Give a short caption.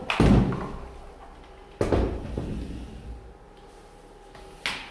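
DeWalt cordless drill driving screws through a plastic electrical box into a wooden stud: about four short runs of the motor, each rising in pitch as it spins up, with clicks and knocks of handling between them.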